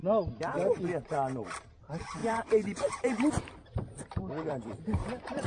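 Indistinct voices talking in short bursts, with scattered rubbing and clicking noises.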